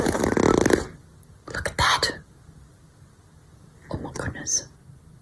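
A woman's soft, breathy whispering for about a second and a half, then two brief faint sounds about one and a half and four and a half seconds in.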